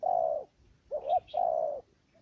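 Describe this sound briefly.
Spotted dove cooing close by.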